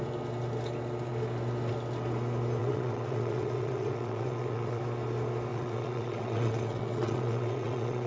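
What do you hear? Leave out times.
Benchtop drill press motor running steadily as the bit drills into an aluminum plate.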